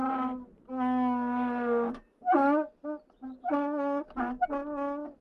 Sound of the mounting base of a telescope set up on the viewing platform of the "Otto Leege Pfad". The pivot bearings lacking lubricant. Recorded with an Olympus LS 12 Recorder